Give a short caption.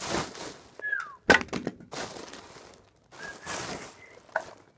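Thin plastic bag rustling and crinkling in irregular bursts as hands rummage through it.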